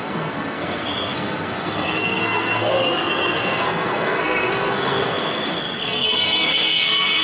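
Delhi Metro train running close by: a steady rolling rumble with high thin whining tones, which grow louder about five and a half seconds in.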